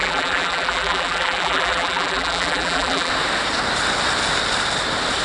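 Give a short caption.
Steady hiss of water from a fire hose's quick-attack line spraying onto burning branches.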